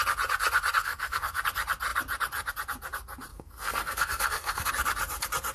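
Colored pencils scratching on paper in fast back-and-forth shading strokes, about ten a second. The strokes stop briefly about three and a half seconds in.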